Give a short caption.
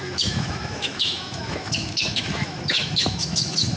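Birds chirping: many short, high chirps at irregular intervals, over a faint steady high-pitched whine.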